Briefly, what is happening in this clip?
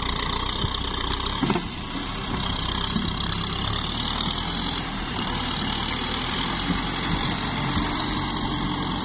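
Kubota M6040SU tractor's four-cylinder diesel engine running steadily while working in mud and water.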